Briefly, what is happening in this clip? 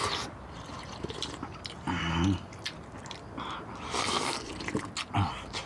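Close-miked eating of pork-bone soup.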